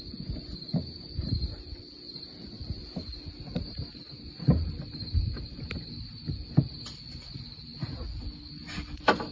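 Soft knocks, rustling and scattered clicks of hands and a handheld camera moving around in a van's engine bay, over a steady high-pitched tone.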